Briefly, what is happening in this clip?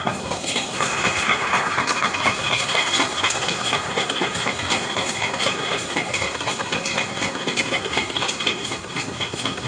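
Irrigation pump engine running steadily with a fast, even rattling beat, together with water gushing from the pump's outlet pipe.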